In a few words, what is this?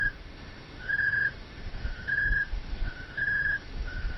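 whistle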